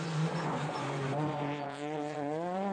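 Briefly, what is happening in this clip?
Small rally cars passing one after another in cut-together clips, each engine revving up and falling back repeatedly through gear changes and corners. Citroën C2 rally cars through most of it, and a Peugeot 208 rally car in the last moment.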